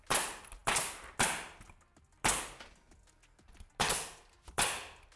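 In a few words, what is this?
nail gun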